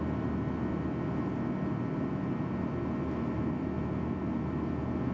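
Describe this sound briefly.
Boeing 737-800 cabin noise during the climb-out: the steady roar of its CFM56 turbofan engines and the air over the fuselage, heard from a window seat, with a few thin, steady whining tones over a deep rumble.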